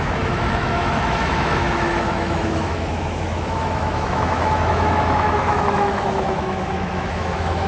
Sound effects > Vehicles
Sun Dec 21 2025 (11)
Truck passing by in highway